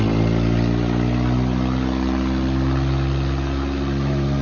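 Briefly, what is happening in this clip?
Two tractor diesel engines, a Kubota 5501 and a New Holland 3600, running hard under heavy load as they pull against each other in a tug-of-war.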